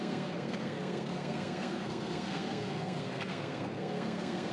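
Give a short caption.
Several motorcycles riding round the vertical wooden wall of a Wall of Death drum, their engines running loud and steady together.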